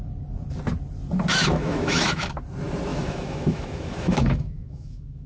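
Pull-out fridge unit in a truck cab sliding on its runners: two short sliding rushes, a few small clicks, then a sharp knock, the loudest sound, a little past four seconds.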